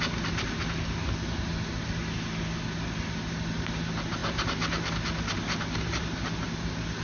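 A silver coin scraping the coating off a scratch-off lottery ticket: two short, faint bursts of quick strokes, one right at the start and one from about four to six seconds in.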